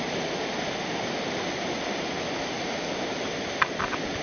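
Steady rush of water pouring over a waterfall. About three and a half seconds in, a quick cluster of three or four short high-pitched sounds cuts through it.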